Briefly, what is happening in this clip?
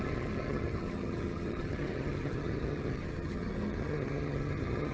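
Can-Am Outlander 570 ATV's V-twin engine running steadily as the quad is ridden along, a low even drone with only slight changes in pitch.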